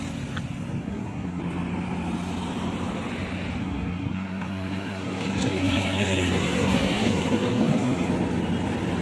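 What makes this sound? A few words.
traffic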